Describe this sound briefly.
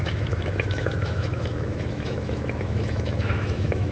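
Thick mutton curry gravy simmering faintly in an open pressure cooker: soft, scattered bubbling pops over a low steady hum.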